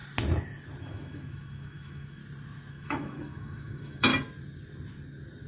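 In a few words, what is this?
gas stove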